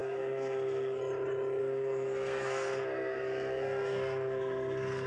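Long-tail boat engine running at a steady high speed, its drone holding one pitch, with a rushing hiss of water alongside.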